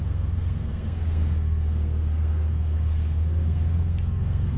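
Dodge 5500's Cummins inline-six turbo diesel running at low speed, heard from inside the cab as a steady low rumble.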